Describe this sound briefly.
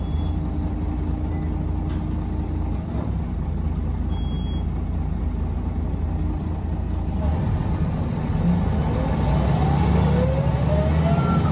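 Mercedes-Benz O405NH bus heard from inside the cabin.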